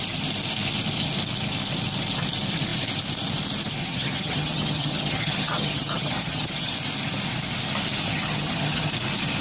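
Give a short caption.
Honey syrup with rose buds bubbling in a nonstick frying pan while it is stirred with a wooden spatula, which clicks against the pan a few times.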